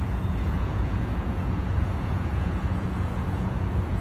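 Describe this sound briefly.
Double-stack container freight train rolling past, a steady low rumble of wheels on rail joints and cars.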